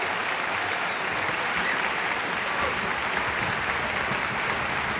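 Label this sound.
applause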